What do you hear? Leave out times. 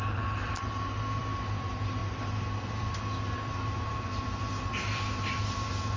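Stadler Citylink Class 399 tram-train running at steady speed on mainline track, heard from inside the driver's cab. A constant low rumble carries a steady high whine, with a few faint clicks from the wheels and track.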